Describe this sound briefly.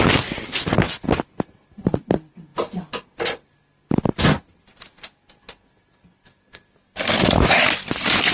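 Clear plastic film wrapped around a frozen fish fillet crinkling and rustling in stop-start bursts as it is handled.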